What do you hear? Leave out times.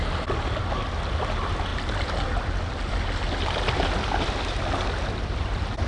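Shallow salmon creek running steadily over stones, with occasional splashing of salmon struggling upstream through the shallows.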